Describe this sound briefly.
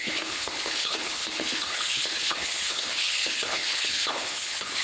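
Pork ribs sizzling steadily in hot oil as they are stir-fried with garlic and chilli, browning in the pan.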